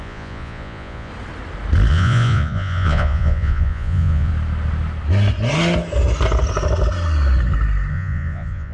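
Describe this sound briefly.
Mercedes-AMG CLS53's turbocharged 3.0-litre inline-six breathing through a Fi valvetronic cat-back exhaust with sport downpipes.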